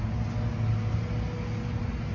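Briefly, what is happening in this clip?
Steady low rumble of outdoor background noise.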